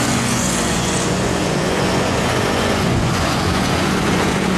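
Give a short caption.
Road traffic.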